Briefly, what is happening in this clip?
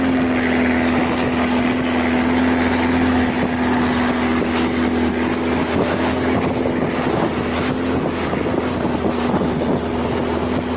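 Speedboat running at speed: a steady engine drone under the rush of the hull through the water.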